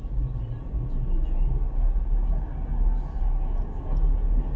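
A car on the move, with a steady low rumble of engine and road noise.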